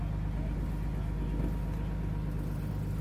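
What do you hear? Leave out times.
Tour boat's engine running steadily while under way, a constant low drone.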